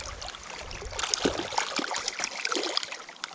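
Creek water running, with small irregular splashes from a hooked small cutthroat trout thrashing at the surface as it is drawn in by hand.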